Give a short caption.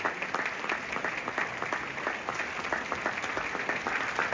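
Audience applauding a string orchestra's finished piece.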